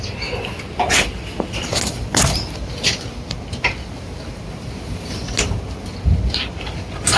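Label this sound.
knocks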